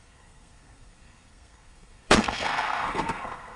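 A quiet stretch, then a single rifle shot a little over halfway through, sudden and loud, its echo rolling away over the next second and a half.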